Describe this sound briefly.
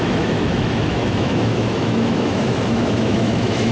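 JR Central 313 series and 211 series electric multiple unit pulling out of a station and accelerating past, its traction motors whining and rising in pitch as it gathers speed over the running rumble of the train.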